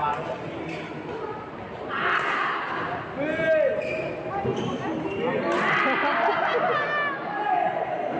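A badminton rally: several sharp racket hits on the shuttlecock, about a second or so apart, over spectators' voices and shouts.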